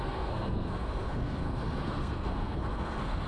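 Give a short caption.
Freight train cars rolling past at speed: a steady, loud rumble of steel wheels on rail.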